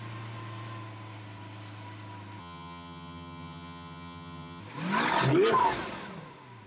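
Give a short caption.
Lamborghini Aventador's V12 idling steadily.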